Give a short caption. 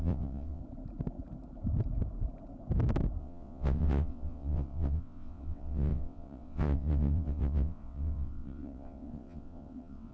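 Muffled underwater rumble and water sloshing picked up by a submerged camera, swelling and fading unevenly, with scattered sharp clicks and knocks.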